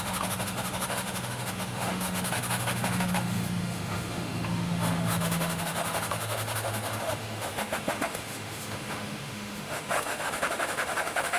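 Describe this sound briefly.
Bic felt-tip marker rubbing on paper in many short, scratchy coloring strokes as the stripes are filled in. A low steady hum runs underneath for much of it.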